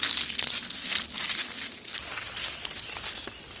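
Irregular crunching and rustling, busiest in the first two seconds and fainter after, like feet moving through dry leaf litter.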